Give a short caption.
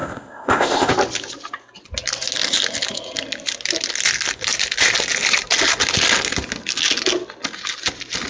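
A 2014 Panini Prizm trading-card box and its foil pack wrappers being torn open and crinkled by hand. The crackling comes in irregular spells with short pauses.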